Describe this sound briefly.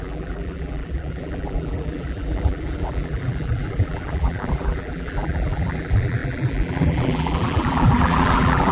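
Steady low engine rumble, with a vehicle passing close by.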